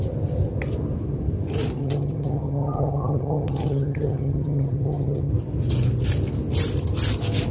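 Two cats scuffling on a tiled floor strewn with dry leaves: scattered scrapes, rustles and crackles, busiest and loudest a couple of seconds before the end. A steady low rumble runs underneath.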